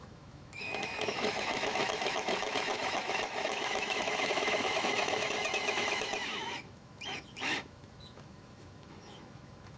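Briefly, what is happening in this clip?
Cordless drill with a twist bit running in bursts, drilling out the hole in a metal elevator control horn to take a brass eyelet bushing.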